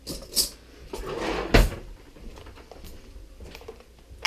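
Metal cutlery rattling in a kitchen drawer as a spoon is picked out, then the drawer shut with a loud thud a little under two seconds in; a couple of light sharp clicks near the end.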